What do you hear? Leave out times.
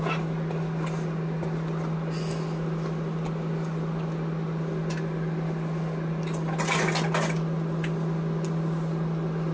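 Hair being brushed: a few short rustles of the brush through the hair.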